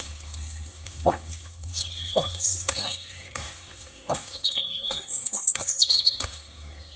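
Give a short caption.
Small birds chirping and twittering in pine woods, with scattered sharp cracks and crackles of dry twigs and branches being stepped on and handled. A low steady rumble runs underneath.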